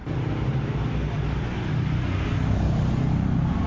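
Electric pump of a roadside petrol dispenser running steadily while fuel is pumped through a hand nozzle into a scooter's tank. It starts abruptly about a quarter second in.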